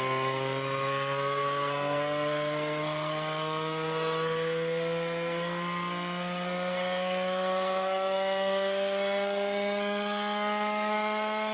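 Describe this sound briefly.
Porsche 718 GT4 RS naturally aspirated 4.0-litre flat-six, breathing through Dundon tuned-length stainless headers and catted wave pipes into the stock muffler, running at low revs on a chassis dyno.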